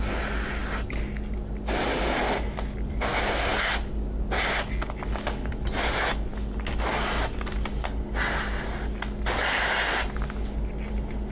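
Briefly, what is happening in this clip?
Gravity-feed airbrush spraying paint onto plastic model parts in short, repeated bursts of hiss.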